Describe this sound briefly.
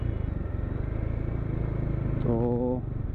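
Bajaj Dominar 400's single-cylinder engine running steadily while the motorcycle cruises along an open road.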